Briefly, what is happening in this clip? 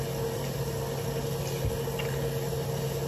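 Bathroom sink tap running steadily during hand-washing, with a steady low hum underneath. It starts and stops abruptly.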